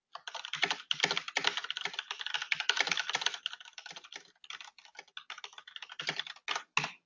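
Fast typing on a computer keyboard: a dense run of key clicks as a sentence is typed, thinning out and stopping shortly before the end.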